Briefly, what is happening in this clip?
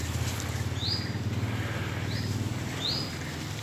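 Small dogs moving and sniffing through grass, with scattered light clicks and rustles.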